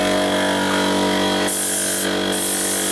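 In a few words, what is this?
spray gun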